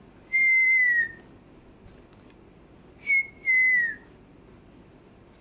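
African grey parrot whistling: one long, clear whistle that slides down at the end, then a short whistle and another longer one that falls in pitch.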